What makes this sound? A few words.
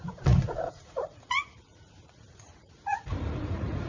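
metronome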